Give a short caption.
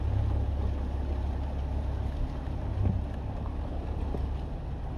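Bass boat's outboard motor running low and steady as the boat moves slowly, with wind buffeting the microphone.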